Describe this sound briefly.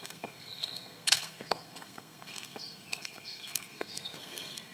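Small birds chirping in the background, many short calls throughout, with scattered soft footsteps on grass and handling clicks.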